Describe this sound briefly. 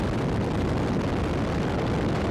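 Helicopter engine and rotor noise heard from inside the cabin: a loud, steady rush with no change in pitch.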